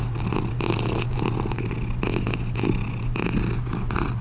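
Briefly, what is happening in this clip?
A domestic cat purring continuously, a steady low rumble.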